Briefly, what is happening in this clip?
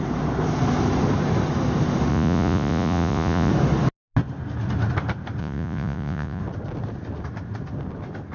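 Diesel locomotive of a miniature railway running steadily alongside the carriage, its engine note echoing in the covered station. After a cut, the train is under way and the carriage's running noise on the track takes over, with quick clicks.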